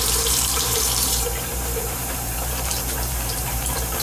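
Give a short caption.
Wet shaving brush face-lathering soap on the cheek.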